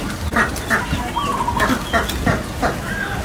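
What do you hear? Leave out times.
Chickens clucking and calling at intervals, over scattered light clicks and taps of metal tongs turning food on a wire grill.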